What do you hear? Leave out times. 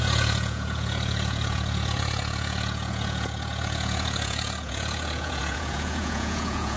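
Swaraj 855 FE tractor's three-cylinder diesel engine running steadily under load while it pulls a rotavator through wet paddy mud.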